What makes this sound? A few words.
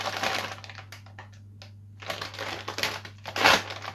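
snack bag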